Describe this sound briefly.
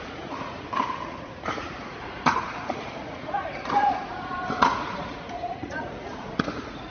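Pickleball paddles striking a plastic ball in a rally: sharp pops at irregular intervals, over a background of chatter in a large indoor hall.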